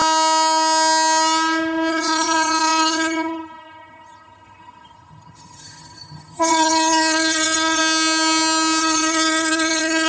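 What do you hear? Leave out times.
MEMU train's horn sounding two long blasts as it approaches.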